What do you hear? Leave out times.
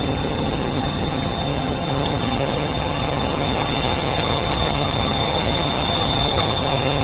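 Bombardier Innovia APM 200 people-mover train heard from on board as it runs along its guideway.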